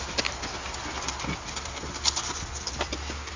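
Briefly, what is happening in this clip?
A knife scraping and tapping on a fish lying on a wooden board as it is cleaned: irregular sharp clicks and scrapes, a few louder than the rest, over a low steady rumble.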